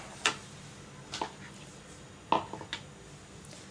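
Wooden spatula stirring a milk mixture in a steel saucepan, knocking lightly against the pan a few times over a steady low background hum.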